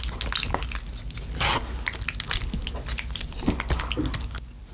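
Wooden chopsticks stirring sauce-coated tteokbokki rice cakes and fish cake in a plastic tub: sticky stirring noises with many small clicks and taps of the chopsticks.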